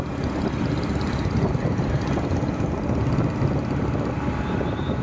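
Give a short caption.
Wind rushing over the microphone of a moving motorcycle, with the bike's engine and road traffic underneath, steady throughout.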